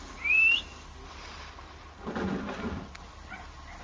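A single short whistle-like call rising in pitch, about half a second in, followed later by fainter, lower sounds.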